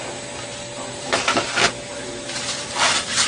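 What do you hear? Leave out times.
Handling noise.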